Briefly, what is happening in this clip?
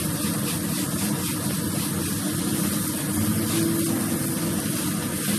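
Ground pork sizzling steadily in a nonstick frying pan as a wooden spatula stirs and breaks it up.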